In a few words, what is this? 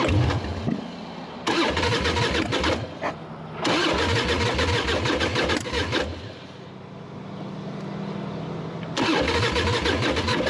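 motorcycle engine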